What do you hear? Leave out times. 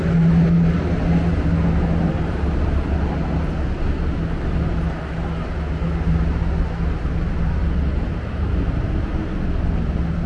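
City road traffic with heavy vehicle engines running close by: a steady low rumble and engine hum.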